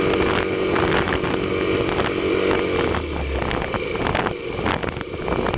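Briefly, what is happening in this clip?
Motorcycle engine running at road speed, with wind buffeting the microphone.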